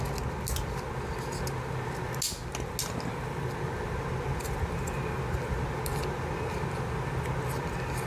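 A few sharp clicks and clinks of plastic submersible-pump impeller and diffuser-bowl parts being handled and prised apart with a screwdriver, the loudest about two seconds in, over a steady low hum.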